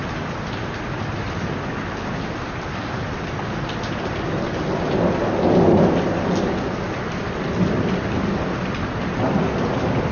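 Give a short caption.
Steady rain falling on tree leaves.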